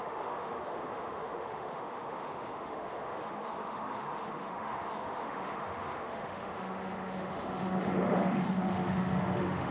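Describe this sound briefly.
ATR 72 turboprop on its takeoff roll and climb-out: the engine and propeller sound builds steadily.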